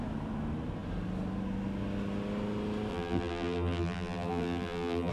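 Kia off-road SUV's engine running under load during a winch recovery: a steady drone that sags briefly in pitch about three and a half seconds in and again near the end.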